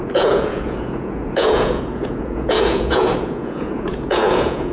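A man coughing about five times in short separate coughs, two of them close together about two and a half seconds in.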